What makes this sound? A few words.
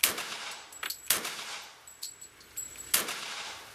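pistol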